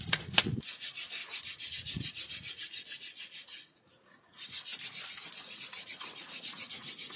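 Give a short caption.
Fire-making hand drill: a wooden drill stick spun back and forth between the palms, grinding into a wooden hearth board.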